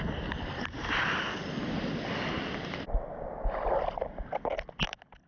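Rushing water and wind on the microphone as the surfboard rides through breaking whitewater, cutting off abruptly about halfway. Then quieter sloshing and splashing water with a few sharp slaps near the end.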